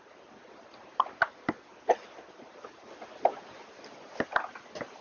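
Hands scooping potting soil out of a black plastic pot and dropping it around a transplanted seedling: a string of irregular short scrapes, taps and rustles of soil against the plastic.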